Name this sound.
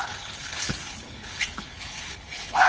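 dog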